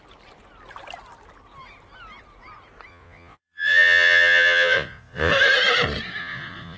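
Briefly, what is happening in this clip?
Equid whinnying.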